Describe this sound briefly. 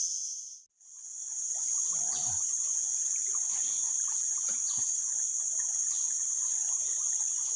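Steady, high-pitched chorus of insects in tropical forest.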